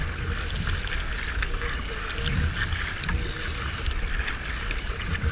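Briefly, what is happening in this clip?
Kayak being paddled: paddle blades dipping and splashing.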